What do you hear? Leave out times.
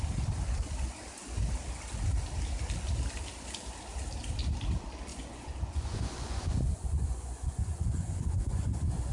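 Wind buffeting a mobile phone's microphone.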